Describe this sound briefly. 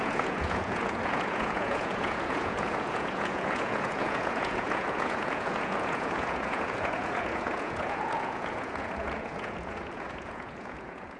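Concert audience applauding steadily after a marimba ensemble performance, with a few cheers from the crowd.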